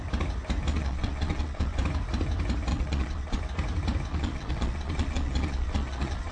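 Yamaha Road Star 1700's V-twin engine idling steadily with an uneven beat.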